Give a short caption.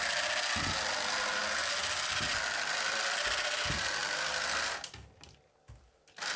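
Electric drive motor and gear train of a large 3D-printed walking bug robot running steadily, with a harsh grinding. The motor is mounted a little too close, so the gears mesh too tightly.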